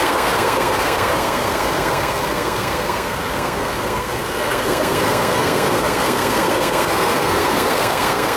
外木山濱海風景區, Keelung City - Rocky and the waves
sound of the waves, Rocky
Zoom H2n MS+XY +Sptial Audio